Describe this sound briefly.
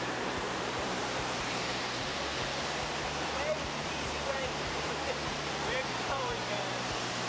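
Steady rush of white water tumbling over boulders in a mountain river.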